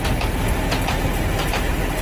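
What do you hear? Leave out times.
Car transporter truck running at idle while its hydraulics work the upper deck.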